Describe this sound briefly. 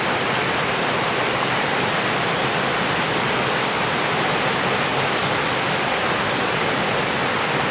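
Mountain stream rushing over moss-covered boulders in small cascades.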